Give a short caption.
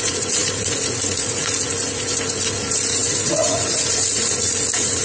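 Masala dosa sizzling in butter on a hot tawa, with a few light ticks and scrapes of a spatula as it is folded over.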